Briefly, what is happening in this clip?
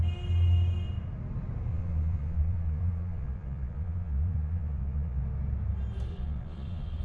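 Steady low background rumble with about six short, high-pitched toots scattered through it.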